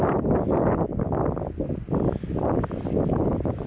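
Wind buffeting the camera microphone in uneven gusts, with some rustling.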